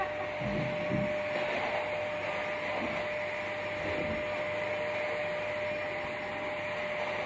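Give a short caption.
Canister vacuum cleaner motor running steadily with a constant whine, and a few light knocks over it.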